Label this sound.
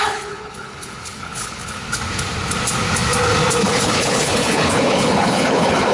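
passenger train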